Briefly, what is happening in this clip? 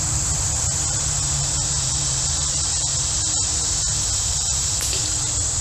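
A steady, high-pitched chorus of insects, unbroken throughout, with a low, even rumble underneath.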